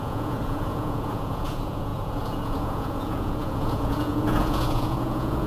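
Mercedes-Benz Citaro city bus engine idling with a steady low rumble. A brief hiss comes about four and a half seconds in.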